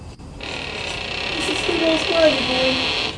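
A woman's voice calling out, starting about half a second in, over a steady high hiss.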